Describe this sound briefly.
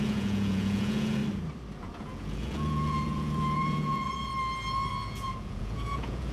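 Rock-crawling trial buggy's engine revved in repeated rising and falling blips as it climbs over a boulder.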